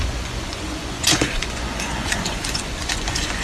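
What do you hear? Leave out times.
Small scissors snipping and handling a strip of plastic star decorative tape: a few faint, scattered snips and crinkles.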